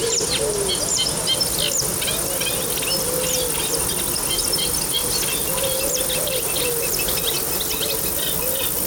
Soundscapes > Nature
Large Meadow in a sunny summer afternoon in a swarmy field, near the river "La vilaine". Insects as flies and orthoptera, birds are (according to Merlin): wood pigeon, turkish turtle, goldfinch, zitting cisticola, ...), a small shepp's bell, and other discreet presences. Rich and lively ambiance.